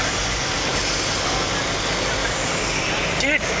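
Steady cabin noise of a car driving: low engine and road rumble under an even hiss of tyres on a rain-wet road.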